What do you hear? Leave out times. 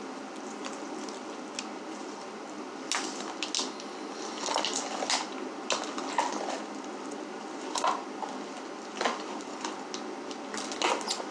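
Homemade glue slime being kneaded and squeezed by hand, giving irregular short clicks and pops.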